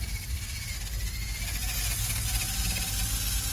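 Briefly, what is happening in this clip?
Milwaukee 12-volt cordless drill spinning a wire wheel against tree bark: a steady motor whine over the rasp of the wire bristles.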